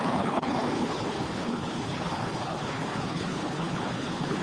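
Steady outdoor background rumble and hiss with no distinct events.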